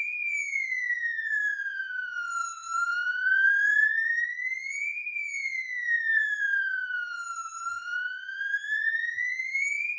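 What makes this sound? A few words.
fire alarm siren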